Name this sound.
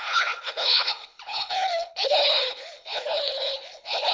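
laughter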